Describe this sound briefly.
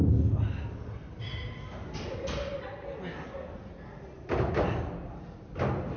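Free weights being handled on a gym floor.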